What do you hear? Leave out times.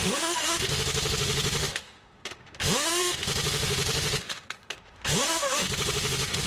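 Pneumatic impact wrench tightening the lug nuts on a truck wheel, in a series of short bursts with quiet gaps between them, its air motor whining up or down in pitch at several of them.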